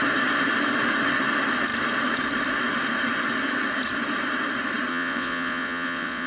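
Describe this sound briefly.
Steady hiss of a CRT television tuned to an empty channel, showing static, with a few short faint clicks.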